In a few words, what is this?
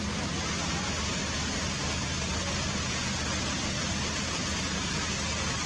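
noise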